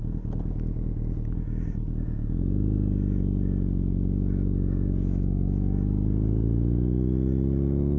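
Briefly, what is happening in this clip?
Suzuki motorcycle engine idling steadily.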